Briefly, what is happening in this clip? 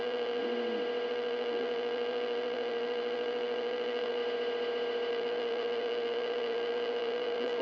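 Steady electrical mains hum running under the recording.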